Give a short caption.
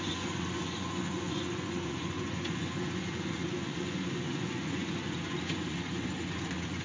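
Kubota DC-105 combine harvester's diesel engine running steadily while the machine cuts and threshes rice.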